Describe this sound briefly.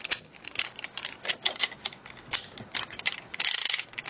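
Vintage Duro hand ratchet wrench being worked by hand, its pawl clicking in several quick runs, with separate metallic clinks of steel sockets being handled and fitted onto its drive.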